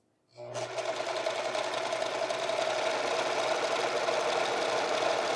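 Domestic electric sewing machine stitching a fabric collar. It starts up under half a second in, runs at a steady speed, and stops near the end.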